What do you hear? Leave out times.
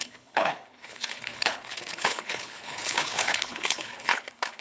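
Cardboard and clear plastic toy packaging being torn and crinkled open by hand, in irregular rips, rustles and crackles.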